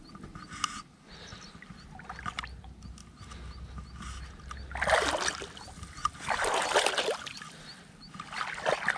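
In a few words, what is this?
water splashing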